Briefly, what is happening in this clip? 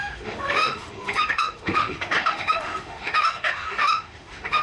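Several junglefowl and roosters clucking: rapid, repeated short clucks throughout.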